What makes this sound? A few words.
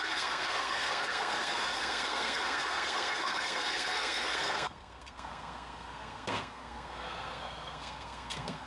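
hammer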